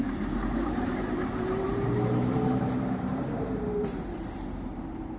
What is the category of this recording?
Sound effects > Vehicles